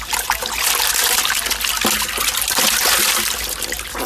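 Water splashing and trickling, loudest in two stretches about a second apart, with small clicks and drips through it.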